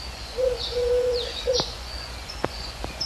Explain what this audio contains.
Soundscapes > Nature
Morning ambience with dove 07/03/2022
Morning ambience with dove
countryside, dove, farmland